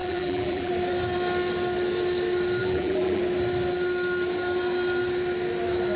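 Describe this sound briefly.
Black Smith KS-1325 CNC stone carving machine at work.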